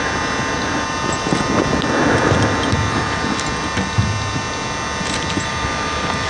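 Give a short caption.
Steady electrical hum with several fixed high whining tones, and a few faint rustles and a soft click over it.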